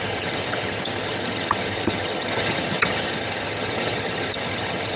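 Computer keyboard keys clicking faintly in an irregular run of keystrokes as code is typed.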